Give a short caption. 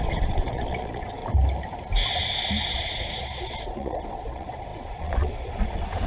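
Scuba breathing underwater: a diver's regulator gives two short high hisses, and exhaled bubbles rumble and gurgle in between.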